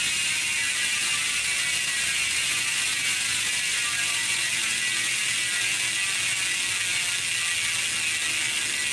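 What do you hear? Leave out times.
Freewheeling mountain-bike rear hubs with modified ("edited") pawls ratcheting as the wheels coast on the stand: a fast, dense run of pawl clicks that slowly slows and fades. The cranks stay still, so the freshly repacked hubs are spinning freely without drag.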